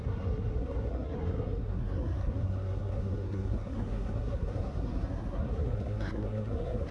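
1994 Suzuki Cappuccino with a big turbo, driving at a steady speed and heard from inside the cabin. Its engine holds a steady drone that creeps slowly up in pitch, over a heavy low road rumble.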